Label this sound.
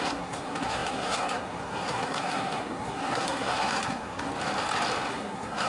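toy figure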